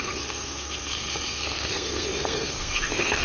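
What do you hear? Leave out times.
Dry-hillside ambience.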